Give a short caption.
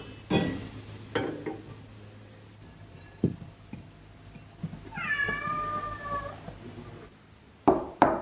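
Kitchen handling sounds: clinks and knocks of crockery and packaging.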